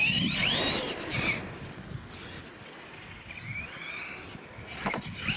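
RC monster truck's motor whining up in pitch as it accelerates across the dirt track, twice, with tyre and gravel noise underneath. A few sharp knocks near the end.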